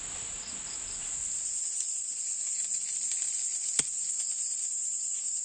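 Steady high-pitched drone of insects, with a single sharp click about four seconds in.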